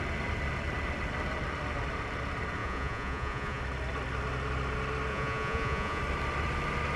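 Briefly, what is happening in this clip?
Motorcycle engine running on the road at cruising speed, with wind and road noise over it; the engine note slowly rises and falls as the speed changes.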